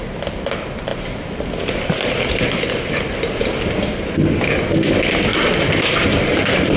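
Footsteps scuffing and crunching over a debris-strewn floor, with small clicks of gear. They are faint and sparse at first, then grow louder and more frequent from about four seconds in.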